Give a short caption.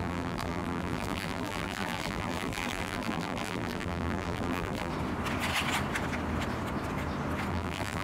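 Plastic 3x3 puzzle cube being turned by hand: irregular faint clicks and rasps of the layers twisting.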